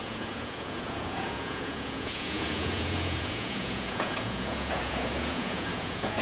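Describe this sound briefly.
Steady factory machinery noise from a carton pusher on a beer-carton palletising line.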